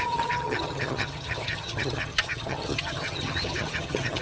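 A flock of ducks quacking in a rapid, continuous run of short calls, about four a second.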